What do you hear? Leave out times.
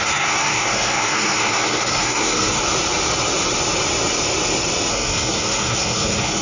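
NextBlower mini high-speed electric air pump running steadily, a continuous rush of blown air, as it inflates an air lounger through its valve.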